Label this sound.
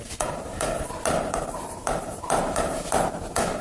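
pen tapping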